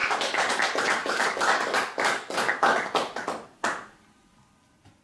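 A small audience applauding, the clapping stopping about four seconds in.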